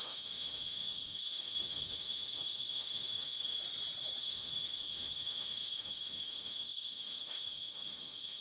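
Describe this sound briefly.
Steady, high-pitched chorus of tropical forest insects, several pitches sounding at once without a break.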